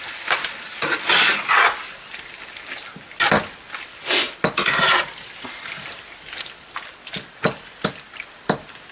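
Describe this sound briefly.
Metal utensil stirring and tossing pasta and chicken in thick sauce in a frying pan, scraping against the pan in irregular strokes.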